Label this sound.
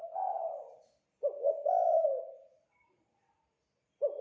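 dove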